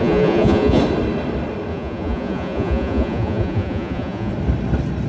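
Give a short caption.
Passenger train coaches rolling past.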